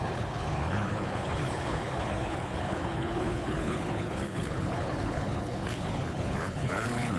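A pack of motocross dirt bikes racing, their engines running together. Toward the end, bikes come nearer and their engine notes rise and fall as the riders rev through the track.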